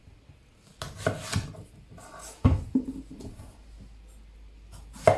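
Kitchen knife cutting the ends off a large courgette on a wooden chopping board: three sharp knocks of the blade meeting the board, about a second in, a little before three seconds, and near the end.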